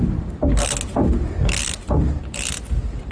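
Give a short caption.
Socket ratchet wrench clicking as it loosens the bolts on a hydraulic cylinder's gland. First come several separate strokes.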